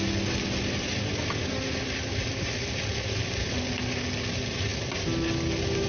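Glass noodles and vegetables for japchae sizzling in a hot frying pan as a wooden spatula stirs and tosses them, with a few sharp clicks of the spatula against the pan.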